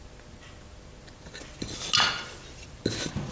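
Wooden workpieces and a steel square being handled on a carpet-covered bench: one sharp clack about halfway through as they are set down or knocked together, then softer shuffling and handling sounds.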